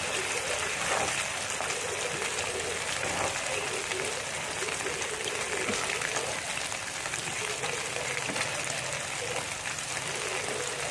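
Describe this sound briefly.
Beaten egg with chopped greens frying in oil in a nonstick pan: a steady sizzle.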